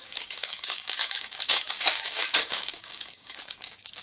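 A 2020 Panini Prizm Football hobby pack's foil wrapper being torn open and crinkled by hand: a dense run of crackles, loudest in the middle, that eases off near the end.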